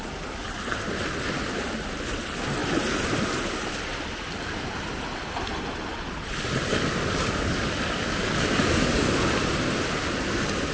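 Small surf washing up onto a flat sandy beach, the rush of water swelling and fading as each wave runs in, with some wind on the microphone.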